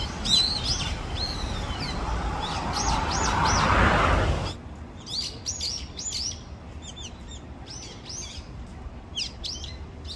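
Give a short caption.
Birds chirping: many short, quick, high calls follow one another.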